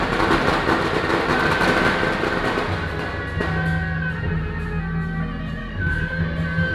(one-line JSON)
{"title": "大仁街, Tamsui District - Temple Fair", "date": "2017-05-30 18:48:00", "description": "Temple Fair, Parade Formation, firecracker", "latitude": "25.18", "longitude": "121.44", "altitude": "45", "timezone": "Asia/Taipei"}